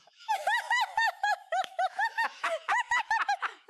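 High-pitched giggling laughter: a long, rapid run of short pulses, about four to five a second, starting about half a second in.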